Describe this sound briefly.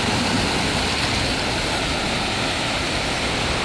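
Small waves breaking and washing up on a sandy shore, a steady rush of surf.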